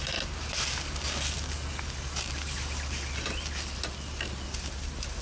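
Pork belly sizzling on a wire grill over an open fire, with a steady hiss and several sharp crackles and pops from the fire and the cooking fat.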